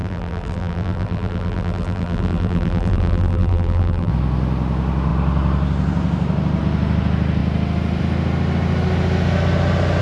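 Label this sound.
truck engine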